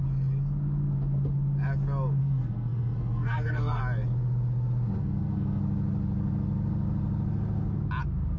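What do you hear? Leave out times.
6th-gen Camaro SS's V8 heard from inside the cabin at highway cruise.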